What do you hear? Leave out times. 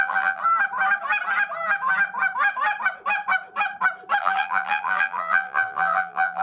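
Handheld goose call blown by a contest caller imitating geese. It starts with a few separate honks, each breaking sharply from a high note to a low one.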